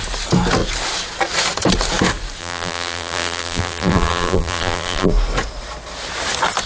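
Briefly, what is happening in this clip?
Wooden logs knocking and thudding against each other as they are shifted and laid onto a log-roofed shelter, several irregular knocks with rustling of bark and debris between them.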